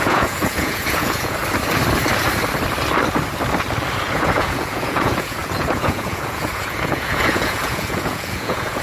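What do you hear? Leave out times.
Wind buffeting the microphone in irregular gusts, over the steady noise of slow road traffic among container trucks.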